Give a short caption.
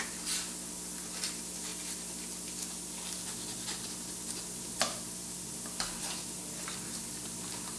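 Kitchen knife clicking and tapping on a wooden cutting board while cutting the thick ribs out of cooked cabbage leaves: scattered light clicks at an uneven pace.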